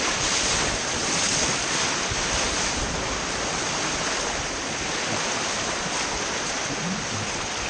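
Rushing whitewater of river rapids around an inflatable raft, a steady, even rush, with wind noise on the microphone.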